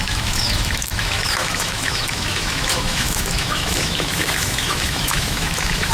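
Irregular sharp crunches and clicks from a deep-fried tarantula being bitten and chewed, over a steady low hum, with a few faint bird chirps.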